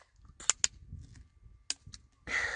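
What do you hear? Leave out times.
Thin plastic water bottle crinkling and crackling in the hand as it is drunk from, in several quick clusters of sharp crackles.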